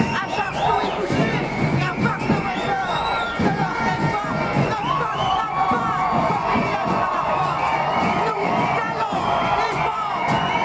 Soundscapes > Urban
Manifestation in Brussels / Nous allons défendre notre classe sociale
13 th of February 2025, Brussels : national manifestation / demonstration for public services and purchasing power 13 février 2025, Bruxelles : manifestation / grève nationale pour les services publics et le pouvoir d'achat Recorded with Microphone = Sanken CMS-50 (MS) decoded in STEREO Recorder = Sound Devices MixPre 3 I REF = 25_02_13_12_57
antifascist, brussels, strike